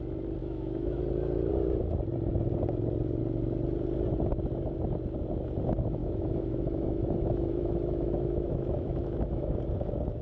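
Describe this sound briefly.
Honda NC700's parallel-twin engine running at low revs.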